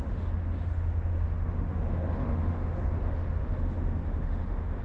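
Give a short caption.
Steady low outdoor rumble, with a few faint, short high chirps.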